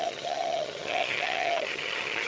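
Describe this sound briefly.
Bird ambience: doves cooing in short repeated phrases, with other birds chirping.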